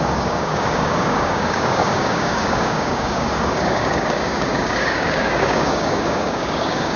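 Steady rushing wash of wind and waves: an even outdoor background with no distinct knocks or calls.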